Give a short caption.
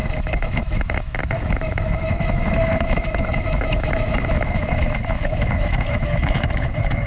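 Go-kart engine running at a steady pitch as the kart drives round the track, under heavy wind rumble on the kart-mounted microphone.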